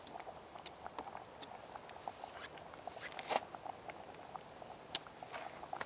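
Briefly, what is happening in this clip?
Lentil soup simmering in a metal mess-kit pot over a spirit burner, with a steady fine bubbling. A few sharp clicks and knocks come through it.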